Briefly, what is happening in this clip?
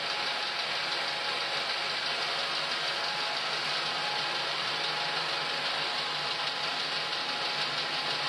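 35mm film projection room machinery running: Cinemeccanica Vic 5 film projectors and a cakestand platter system feeding film, a loud steady mechanical whirr with a steady whine.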